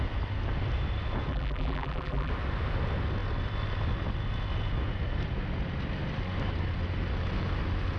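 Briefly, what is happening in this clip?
Steady noise of riding a bike along a busy highway among motorcycles and trucks: a constant low hum under wind buffeting the microphone.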